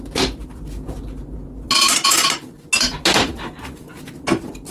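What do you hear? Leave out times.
Workshop power-tool work: a series of short, harsh bursts of noise and knocks.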